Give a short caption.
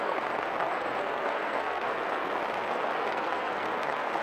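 Steady, loud rush of airflow over the onboard camera of a small fixed-wing UAV in flight, an even noise with no distinct tone.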